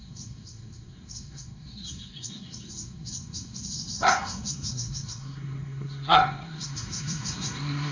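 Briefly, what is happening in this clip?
Short animal calls, some single and some in quick runs of two to four, with high bird chirps in between.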